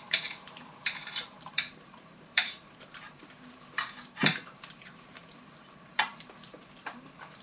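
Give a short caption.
Forks and a knife scraping and clicking on ceramic dinner plates: a string of short scrapes and taps.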